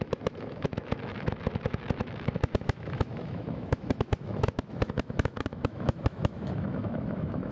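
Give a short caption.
Aerial fireworks shells bursting in a dense barrage.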